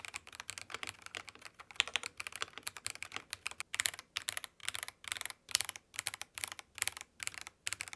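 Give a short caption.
Typing on a Royal Kludge H81 mechanical keyboard with pre-lubed Sky Cyan linear switches, a polycarbonate plate and plate and PCB dampening.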